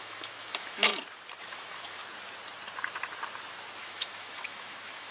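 Steady rain with scattered drops tapping, and one louder knock about half a second in.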